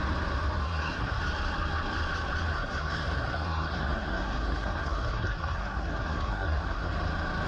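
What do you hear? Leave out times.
Rental go-kart's small engine running at racing speed, heard from the driver's seat, its note rising and falling a little with the throttle through the corners.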